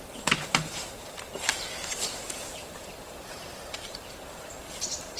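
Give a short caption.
Scattered rustles, clicks and steps of a person handling gear and moving about on a damp forest floor.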